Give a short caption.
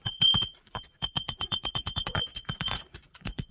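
Hand hammer striking a red-hot front horseshoe held in tongs on a steel anvil.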